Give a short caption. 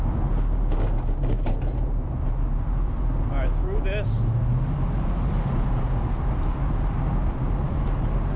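Wind buffeting the microphone of a bike-mounted camera, over street traffic and road noise while riding a bicycle through city streets.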